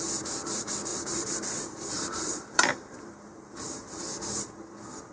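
Paper towel rubbing quickly back and forth on a fiberglass rocket body tube, wiping off stray epoxy, about four or five strokes a second. A sharp tap a little under three seconds in, then a few slower, fainter wipes.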